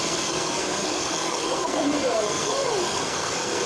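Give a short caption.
Hand-held hair dryer running steadily, a constant rush of blown air.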